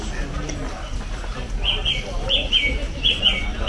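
A small bird chirping: a run of short, downward-sliding chirps, often in pairs, starting about two seconds in, over the background murmur of a busy indoor shop.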